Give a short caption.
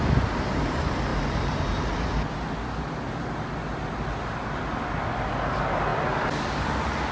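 Road traffic on a busy street.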